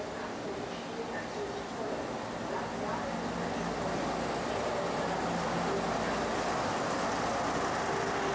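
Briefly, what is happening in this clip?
Diesel multiple unit running along a station platform.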